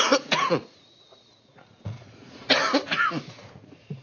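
A man coughing hard after inhaling cannabis smoke: a burst of rough coughs at the start, then another short coughing fit nearly three seconds in.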